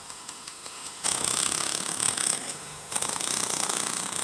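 HO-scale Mantua 0-6-0 steam switcher model running on sectional track: a whirring gear drive with fast clicking from the wheels and mechanism, louder from about a second in.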